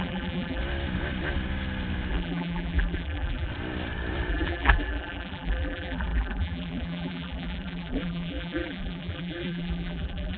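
Honda CRF150R dirt bike's single-cylinder four-stroke engine running under way, its pitch rising and falling several times with the throttle and gear changes. A single sharp knock sounds about four and a half seconds in.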